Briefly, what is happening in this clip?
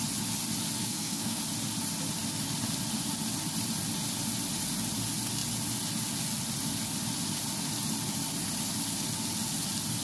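Lamb chops and garlic cloves sizzling in hot oil in a frying pan, a steady hiss that keeps on evenly throughout.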